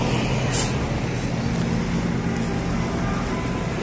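Coach's diesel engine idling with a steady low hum, with a short hiss about a second in.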